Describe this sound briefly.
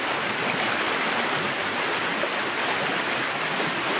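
River water rushing steadily in an even, unbroken wash.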